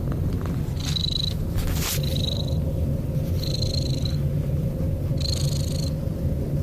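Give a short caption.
A black-and-white domestic cat purring steadily while being stroked.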